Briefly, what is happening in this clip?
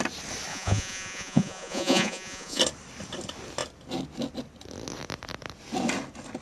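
Hands handling and sliding opened plastic smoke detector housings and circuit boards on a tabletop.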